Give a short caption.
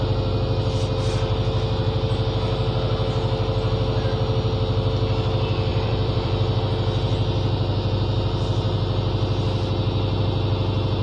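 Steady drone of a running engine: a constant low hum with a fine even pulse and a steady whine above it, unchanging throughout.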